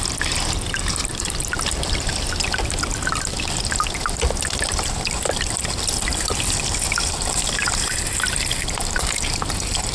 stream below feyssac - dripping KODAMA improvisation
KODAMA improvised recording near a stream below the village of Feyssac